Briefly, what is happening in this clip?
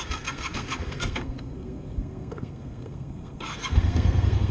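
Yamaha FZ-07 motorcycle.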